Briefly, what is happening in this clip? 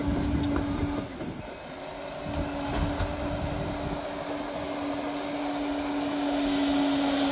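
Liebherr 746 crawler bulldozer at work: its engine running steadily with a constant whine.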